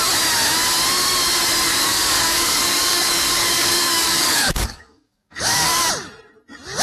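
FPV quadcopter's electric motors and propellers whining steadily, the pitch shifting with throttle. Near the end the sound cuts out twice for about half a second each, and each time it spools back up with a rising whine.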